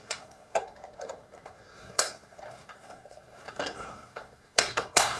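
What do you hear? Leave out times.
Hard plastic body parts of a Bruder CAT D11 toy bulldozer clicking and clacking as they are handled and pried at to release their snap-in tabs: about a dozen separate sharp clicks.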